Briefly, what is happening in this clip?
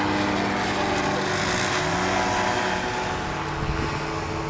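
Light aircraft engines and propellers droning.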